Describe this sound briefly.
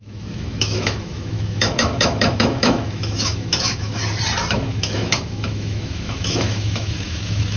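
Chow mein noodles being stir-fried in a steel kadai: a spatula stirring and scraping through them with a string of quick clacks against the pan, over a steady sizzle.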